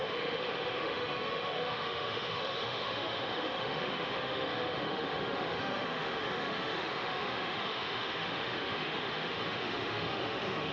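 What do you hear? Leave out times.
Boeing 777's twin jet engines running at low thrust as the airliner taxis onto the runway and lines up: a steady jet rumble with a thin whine on top.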